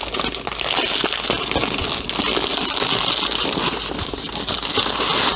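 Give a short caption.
Clear plastic bag crinkling and crackling steadily as it is opened and pulled off a rolled canvas.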